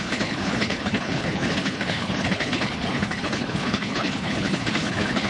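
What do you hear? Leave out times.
Freight train wagons rolling past close by: a steady rumble of steel wheels on rail with a clickety-clack over the rail joints.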